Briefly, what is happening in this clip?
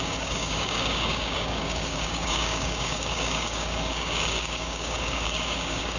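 Lincoln 305D diesel engine-driven welder running steadily.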